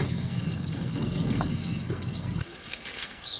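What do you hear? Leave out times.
Birds and insects outdoors.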